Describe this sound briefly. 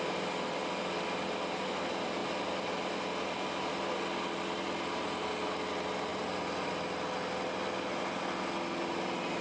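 Robin DR-400 light aircraft's piston engine and propeller running steadily in flight, heard inside the cockpit, with a constant engine tone over airflow noise.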